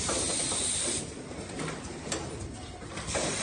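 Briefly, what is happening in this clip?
Automatic power-cord production machine cycling.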